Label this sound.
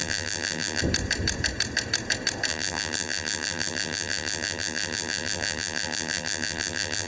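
egg timer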